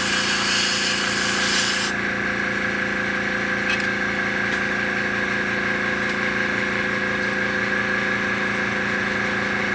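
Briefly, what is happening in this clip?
PS-290 airbrush spraying, a steady hiss of air and paint.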